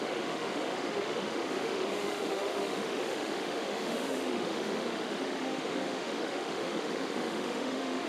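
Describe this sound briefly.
R179 subway car running on elevated track, heard from inside the car: a steady rumble and rattle of wheels on rail.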